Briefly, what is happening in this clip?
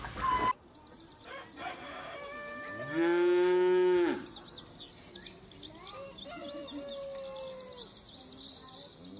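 A string of separate animal sound clips.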